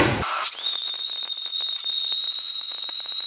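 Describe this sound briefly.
High-power tabletop blender grinding cut-up circuit-board pieces.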